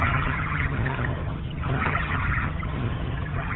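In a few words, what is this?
fishing reel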